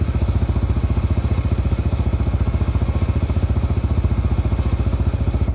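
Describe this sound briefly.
CFMoto CForce ATV engine idling steadily.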